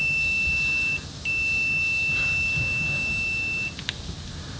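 Gardner Bender GDT-3200 multimeter's piezo continuity beeper sounding a steady high tone with the test probes shorted together. It drops out briefly about a second in, resumes, then stops about three and a half seconds in, with a light click just after. The beeper is really low, a weak piezo that is latched but keeps dropping out.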